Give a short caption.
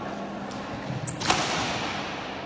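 Training swords, matched to the 1796 pattern British heavy cavalry trooper's sword, striking each other in sparring: about four sharp clacks.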